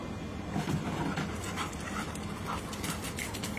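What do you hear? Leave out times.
A Doberman panting.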